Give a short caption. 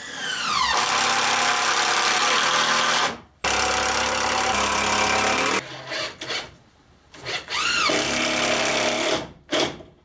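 Power drill run in a series of bursts.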